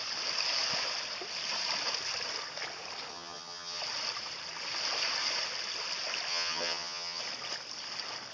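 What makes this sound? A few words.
waves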